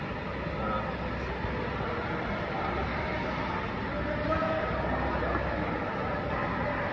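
Steady low rumble of workshop background noise, even throughout with no distinct strikes or rhythm.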